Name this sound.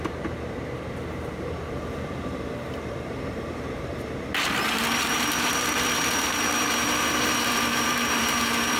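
blender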